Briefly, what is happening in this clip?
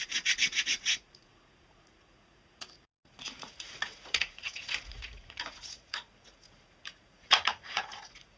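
Quick rasping strokes of rubbing and scraping on a coil of stiff black wire being worked by hand and with pliers, in three bursts.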